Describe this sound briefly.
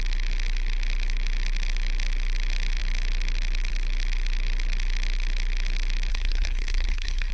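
Kenworth truck's diesel engine idling, heard through a cab-mounted camera as a steady deep drone with a hiss above it, no change in pace.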